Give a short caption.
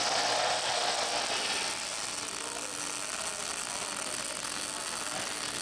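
Electric arc welding on metal plate: the welding arc burning steadily without a break.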